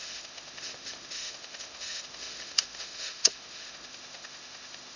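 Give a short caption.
Camera handling noise while panning.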